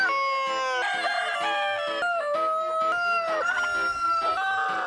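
Several roosters crowing one after another, their long calls overlapping. Several of the calls drop in pitch at the end.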